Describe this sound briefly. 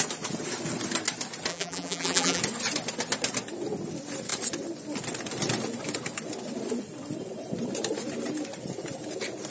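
A flock of domestic pigeons cooing, a steady overlapping murmur of many birds.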